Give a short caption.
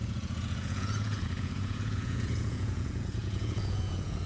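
Royal Enfield 650 parallel-twin engine running steadily as the motorcycle rides at low speed, heard from the rider's seat.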